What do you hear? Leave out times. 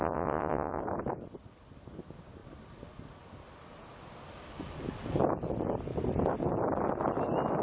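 Wind buffeting the camera microphone in strong gusts.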